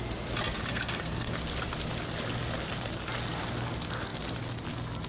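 Hot oil in a deep fryer sizzling with a steady, fine crackle over a low hum, with a single knock about half a second in.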